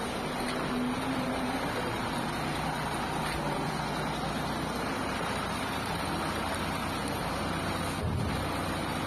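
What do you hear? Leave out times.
A car engine idling steadily.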